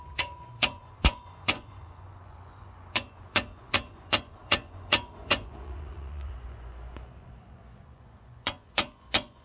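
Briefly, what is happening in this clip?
Flux-core wire-feed welder (Lincoln Pro MIG 140) laying short tack welds on a thin dirt-bike muffler, its heat set near the lowest setting.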